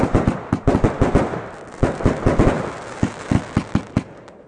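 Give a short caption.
Consumer aerial fireworks bursting overhead.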